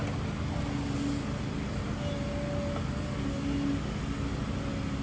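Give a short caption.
Diesel construction machinery, a tracked excavator and a small ride-on roller, running steadily.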